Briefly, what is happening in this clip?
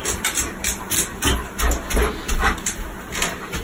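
German Shepherd moving about on carpet.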